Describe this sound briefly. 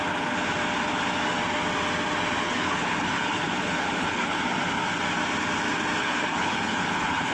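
Heavy diesel machinery, an excavator and a mobile crane, running steadily under load while holding up a plant structure.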